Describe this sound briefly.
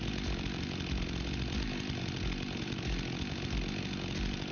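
Two-stroke Stihl MS 400 C-M chainsaw running.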